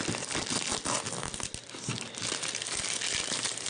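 Clear plastic wrapping crinkling and tearing as it is pulled off a stretched art canvas, in a dense run of irregular crackles.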